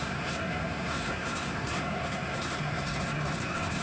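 Felt-tip marker writing on a yellow legal pad: a faint, quick run of short pen strokes, several a second.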